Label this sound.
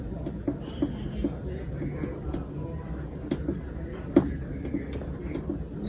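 stylus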